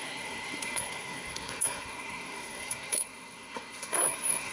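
Several sharp metallic clinks of steel parts knocking together as angle blocks and a workpiece are set into a steel machine vise, the loudest about four seconds in, over a steady faint hum.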